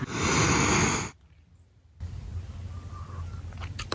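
A breathy exhale close to the microphone, lasting about a second, cut off abruptly into dead silence by an edit, followed by faint steady background noise with a few small clicks.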